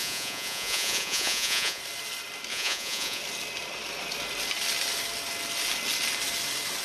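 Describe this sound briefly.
Shark upright vacuum cleaner running over carpet: a steady motor whine and rush of suction, with scattered crackles and clicks as grit and crumbs are sucked up.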